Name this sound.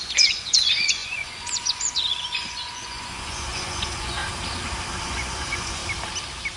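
wild boar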